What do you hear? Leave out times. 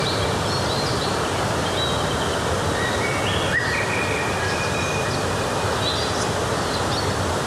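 Steady rush of a cascading waterfall, with birds chirping and whistling over it.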